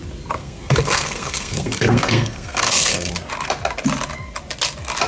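Stacked plastic planter pots and their metal hanging chain being handled and pulled free: a series of clicks, knocks and clinks, with a longer scrape about two and a half seconds in.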